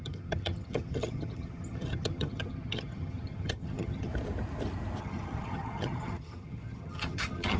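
Plastic push-clips being pressed into a car's plastic fender-well trim by hand: scattered small clicks and taps, with one sharper snap about three and a half seconds in as a clip seats snugly. A few knocks near the end, over a steady low rumble.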